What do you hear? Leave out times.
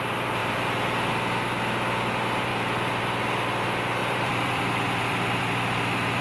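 New engine running loud and steady under load on a dynamometer, during its break-in run at about 80% load.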